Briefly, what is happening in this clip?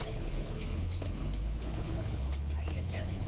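Bus engine running under load on a winding road, heard from inside the cabin, with short horn toots and passengers chatting faintly in the background.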